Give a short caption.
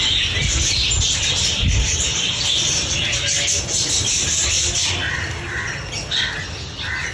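A flock of cockatiels chattering and chirping steadily, with many short rising calls.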